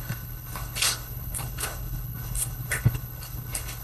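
Tarot cards shuffled by hand: a string of light card snaps and flicks, the sharpest about a second in, over a steady low hum.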